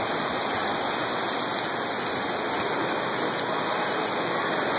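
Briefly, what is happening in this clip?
Heavy rain mixed with hail falling on the asphalt of a parking lot, a steady, dense hiss without letup.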